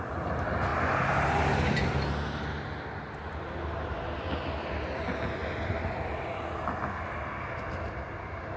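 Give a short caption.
Road vehicles driving past close by.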